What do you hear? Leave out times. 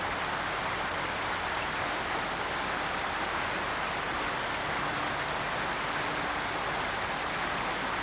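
Ornamental fountain jets spraying and splashing into a pool: a steady rush of falling water.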